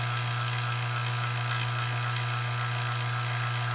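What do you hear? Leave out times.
CPS Pro-Set 1.9 CFM dual-stage vacuum pump running steadily with a constant low hum, holding a deep vacuum of about 29.9 inches of mercury, down in the tens of microns: a good working pump at the bottom of its pull-down.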